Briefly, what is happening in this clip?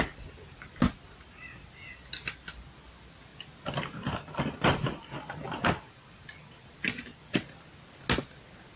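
Scattered sharp clicks and taps of plastic Snap Circuits pieces being handled and pressed onto the plastic base grid, with some soft rustling in between.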